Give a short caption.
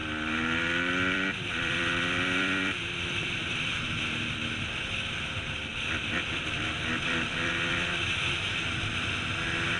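Small off-road engine running under the rider, first cruising.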